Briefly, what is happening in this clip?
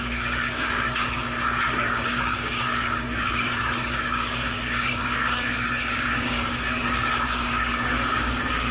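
A fishing boat's engine running steadily, a constant hum with a low rumble, mixed with wind and water noise; a few faint clicks.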